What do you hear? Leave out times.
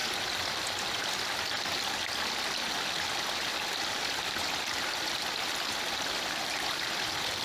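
Steady rain falling: an even hiss of fine patter that never lets up.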